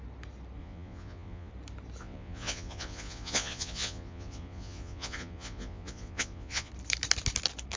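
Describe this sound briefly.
Hands handling a diecast model car's card sleeve and clear plastic display case: scattered rustles and clicks.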